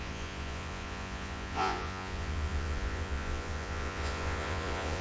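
Low, steady rumble of a car's engine and tyres heard inside the cabin as it rolls slowly, with one short horn toot about two seconds in.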